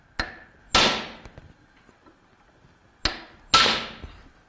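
A hammer striking a steel pipe that drives a new ball bearing down a Bell & Gossett Series 1510 pump shaft held in a vise. There are two pairs of blows, each a light tap followed by a hard strike, and each hard strike rings out briefly with a metallic clang. The bearing is being seated onto the shaft.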